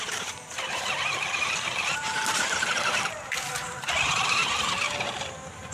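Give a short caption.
The small electric motor and gearbox of an RC rock crawler whining as it pulls a loaded trailer through muddy puddle water, in spells that rise in pitch and pause briefly a few times.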